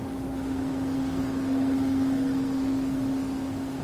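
A steady low hum-like tone that swells to its loudest about two seconds in and eases back near the end, over faint room hiss.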